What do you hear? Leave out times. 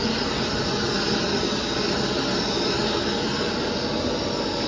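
Gas torch burner running with a steady, loud hiss as it heats torch-on bitumen waterproofing membrane on a concrete wall.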